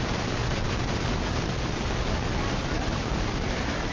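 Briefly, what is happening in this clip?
52-inch Lasko ceiling fan running steadily: an even rushing noise that holds the same level throughout.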